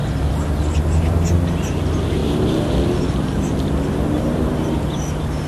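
Outdoor ambience dominated by a steady low hum of distant engines, with one distant motor swelling and fading in the middle. Faint short bird chirps are scattered on top.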